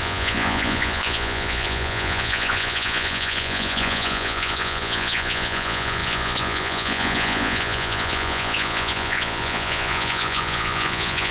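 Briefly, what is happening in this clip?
Pork legs (crispy pata) deep-frying in hot oil in a wok.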